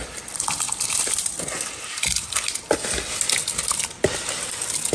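Cornmeal poured slowly into a pot of hot water while a wooden spoon stirs it in, with irregular light taps and scrapes of the spoon against the pot.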